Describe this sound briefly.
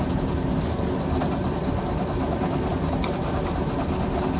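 Graphite pencil shading on paper: a faint, continuous scratching of hatching strokes.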